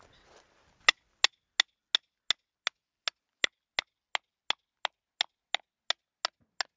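A tent peg being hammered in with a mallet: a run of about eighteen sharp, evenly paced knocks, roughly three a second, starting about a second in, the first few the loudest.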